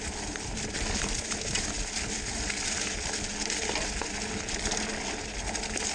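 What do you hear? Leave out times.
Mountain bike rolling fast over a dirt trail covered in dry leaves, with wind rushing on the microphone and the bike clattering and clicking over bumps.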